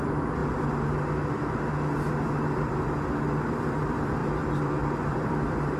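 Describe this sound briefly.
Jet airliner cabin noise: a steady drone of engines and airflow, heard from inside the passenger cabin, with a steady low hum running through it.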